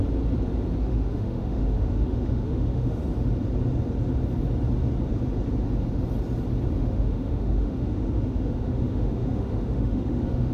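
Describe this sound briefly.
Car cabin noise while driving: a steady low rumble of engine and tyres on the road.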